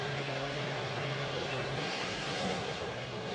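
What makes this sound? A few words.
vehicle engine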